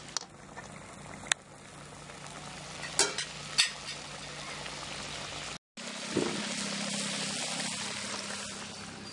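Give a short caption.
Fish curry simmering and sizzling in an aluminium pot.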